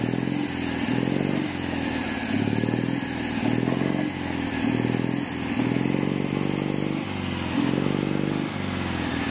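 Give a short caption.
Small petrol engine of a lure-coursing winch, revving up and down over and over.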